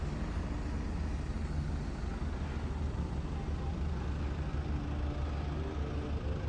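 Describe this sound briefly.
Motor vehicle running steadily, a constant low engine drone with road noise.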